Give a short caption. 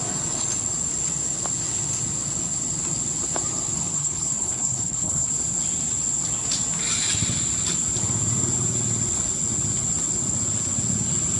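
Insects droning steadily on one high, unbroken note.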